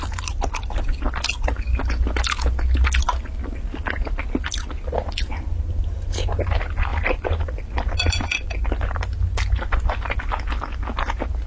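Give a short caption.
Close-miked eating sounds: chewing and biting a soft, sauce-coated food, with many irregular wet mouth clicks.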